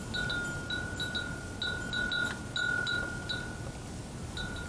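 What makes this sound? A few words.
wind chime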